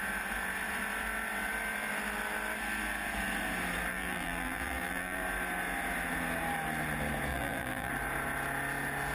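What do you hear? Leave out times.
Ariel Atom race car's engine heard onboard at speed.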